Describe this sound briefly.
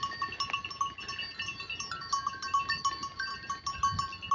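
Grazing flock of sheep and goats, with occasional bleats over a steady high ringing.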